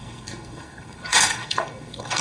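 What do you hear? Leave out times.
A baby chewing a mouthful of food, with a few short, sharp clicks and smacks.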